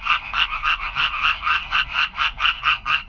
Beside the train-line in Teogye-dong - At night in Teogye-dong
frogs in a drain rockin' Chuncheon at the midnight hour